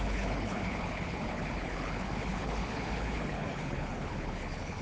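Street traffic noise: a steady rumble of passing vehicles, heaviest at the start and easing after about three seconds.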